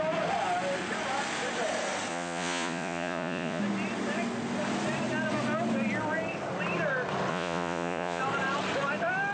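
Hobby stock race cars' engines running as the cars lap a dirt oval, with people talking over them.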